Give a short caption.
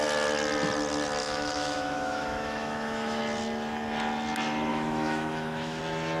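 Radio-controlled scale warbird model airplane flying overhead, its engine droning and wavering up and down in pitch as it passes and the throttle changes.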